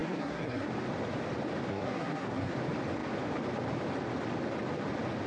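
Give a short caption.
A small river rushing over a low rock ledge and through shallow riffles: a steady, even splashing rush of water.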